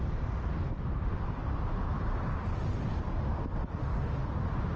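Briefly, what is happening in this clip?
A car driving on a highway: steady engine and tyre road noise.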